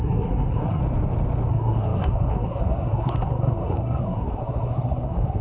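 Motorcycle engine running steadily while the bike is ridden along a road, heard as a constant low drone.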